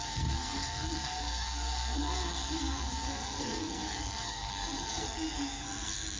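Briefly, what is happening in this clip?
Corded electric hair clippers buzzing steadily while trimming a beard, with a few light knocks.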